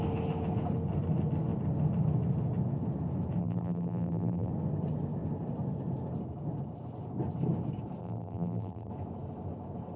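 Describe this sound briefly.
Cabin drone of a 2009 Granbird Sunshine coach on the move: its Powertec 425 PS inline-six turbodiesel and road noise, a steady low hum.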